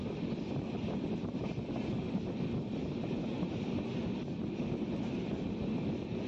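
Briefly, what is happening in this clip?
Indian express passenger train running at speed through a station without stopping, heard from aboard: a loud, steady rumble and rush of the wheels on the rails with a running clatter over the track.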